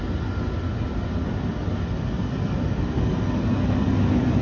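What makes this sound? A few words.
train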